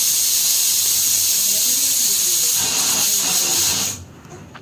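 A loud, steady, high-pitched hiss that cuts off suddenly about four seconds in.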